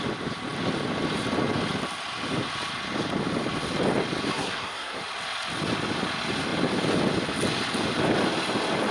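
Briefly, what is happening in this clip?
John Deere 6R 250 tractor's six-cylinder diesel engine running steadily under load as it pulls a reversible plough and press.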